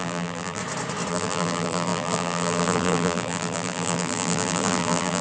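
Camaro IROC's swapped LS1 V8, with a Comp cam and Stainless Works headers, idling steadily as the car backs slowly in reverse.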